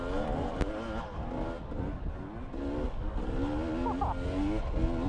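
Off-road dirt bike engine being ridden on a trail, its pitch rising and falling quickly as the throttle is worked on and off, over a low rumble, with one sharp click about a second in.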